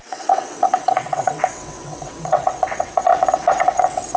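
Frogs calling at a pond: bursts of rapid pulsed croaks, one cluster early and a longer run in the second half, over a faint steady insect trill. A single sharp click sounds right at the start.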